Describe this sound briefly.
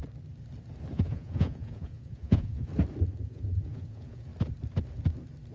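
Irregular soft low thumps and taps of playing cards being handled and people shifting on a mattress, over a low hum.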